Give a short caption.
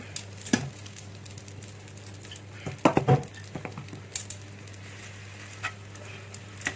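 Spaghetti and garlic frying in a pan with a steady faint sizzle. Scattered knocks and scrapes of a wooden spatula stirring against the pan.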